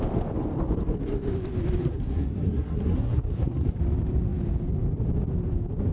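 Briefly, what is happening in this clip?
Wind buffeting the microphone over the rush of water along a sailing yacht's hull as it beats upwind in about 20 knots of wind.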